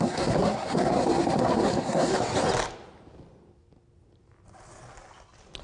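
Craftsman V20 brushless RP cordless drill, in low gear, driving a 2 9/16-inch bore bit through a wooden board, the bit chewing out wood chips under heavy load. The drilling stops about three seconds in, followed by faint handling sounds and a few clicks near the end.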